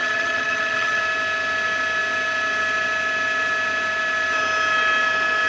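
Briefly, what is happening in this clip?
Steady whine of a helicopter's turbine engine: several fixed high tones over an even hiss.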